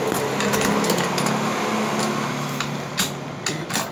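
Coin-operated arcade drop game running with a steady hum, with a few sharp clicks and clinks of coins scattered through it.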